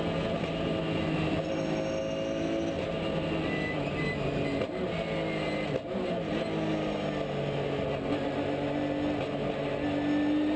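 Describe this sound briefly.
Porsche 997 GT3 Cup race car's flat-six engine, heard from inside the cockpit, running hard at high revs.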